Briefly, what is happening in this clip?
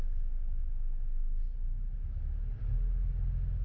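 A double-decker bus's engine and running gear rumble low and steady, heard from the upper deck as the bus drives.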